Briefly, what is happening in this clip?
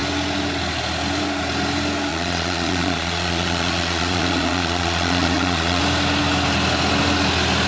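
Sonalika DI-50 RX tractor's diesel engine running steadily under load as it works through a flooded, muddy paddy field.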